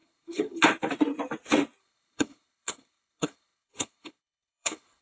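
Plastic top cover of a canister vacuum cleaner being fitted and pressed onto its body: a quick run of plastic clatter and knocks, then a string of separate sharp clicks about half a second apart as the cover is pushed down and seated.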